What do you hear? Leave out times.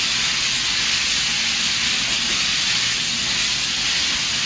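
Steady hiss of air rushing through a long cleaning lance on a hose as a powder-coating booth is blown down for a colour change.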